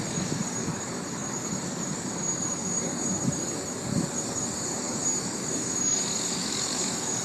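JR NEX E6 radio-controlled helicopter in flight: a steady high whine over a rushing rotor noise, growing slightly louder as it climbs and comes toward the listener.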